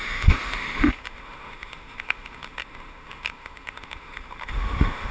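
Sit-ski running down dry-slope matting: a hiss at first, a sharp knock about half a second in and another soon after, then scattered clicks as it slides. Low wind rumble on the microphone builds near the end as it picks up speed.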